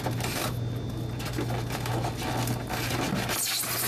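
Clear plastic wrapping crinkling and rustling as hands pull at it, much louder for about the last second.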